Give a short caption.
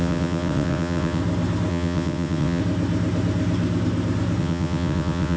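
1970 Dodge D100 pickup's 318 cubic-inch V8 idling steadily.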